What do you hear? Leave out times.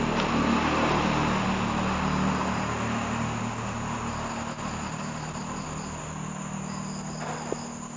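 A motor vehicle passing.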